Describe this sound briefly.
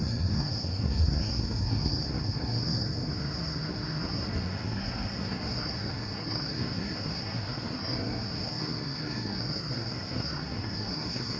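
A steady, high-pitched insect chorus, trilling without a break, over a low even background noise.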